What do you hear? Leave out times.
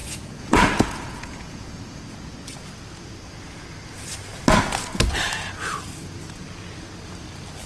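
An axe chopping into a log round.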